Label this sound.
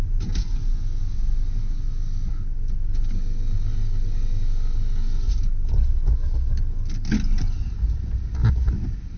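power window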